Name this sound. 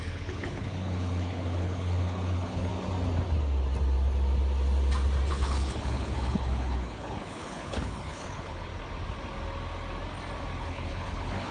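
garbage truck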